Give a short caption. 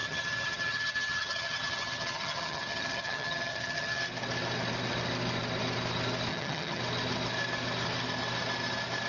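Bandsaw running steadily, a constant motor hum with a high blade whine over it, as a thin kerfed-lining strip is fed through to cut a bevel along its edge.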